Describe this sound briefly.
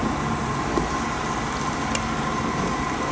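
Steady background room noise with a faint constant whine, like an air conditioner or fan running, and two small clicks from the shoe being handled.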